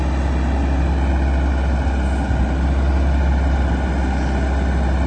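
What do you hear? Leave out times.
Terex TC75 compact excavator's diesel engine running steadily while the tiltrotator bucket is swung and tilted.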